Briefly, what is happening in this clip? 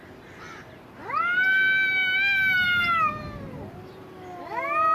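Two domestic cats caterwauling in an aggressive standoff before a fight.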